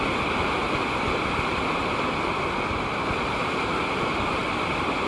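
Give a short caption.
Rushing water of a rocky stream cascading over boulders, a steady even rush.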